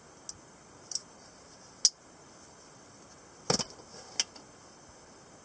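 Short metallic clicks and snaps from an AK47-style automatic pocket knife worked by hand as its lock is released and the blade is folded shut into the handle. There are single clicks, the sharpest about one and a half seconds in, and a quick cluster of clicks about three and a half seconds in.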